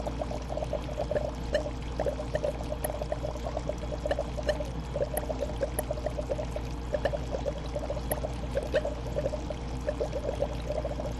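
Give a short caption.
Aquarium water bubbling and trickling steadily, a dense patter of small bubble ticks over a low steady hum.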